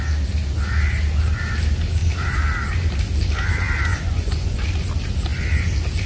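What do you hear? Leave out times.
Crows cawing repeatedly: about seven short caws at uneven intervals, one or two at a time, over a steady low hum.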